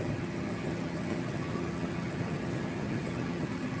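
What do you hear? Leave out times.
Room tone: a steady low hum with an even hiss underneath, and no other sound.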